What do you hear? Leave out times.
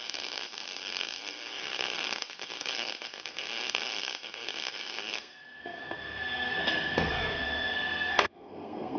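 Loud, steady shop noise, a hiss with a steady whine in it, in several stretches that start and stop abruptly as steel is worked at the bench.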